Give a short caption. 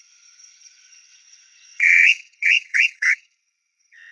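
Tataupa tinamou calls.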